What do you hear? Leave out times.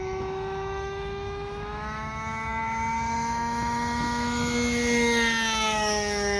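Engine of a propeller aircraft flying past: one steady droning engine note that grows louder.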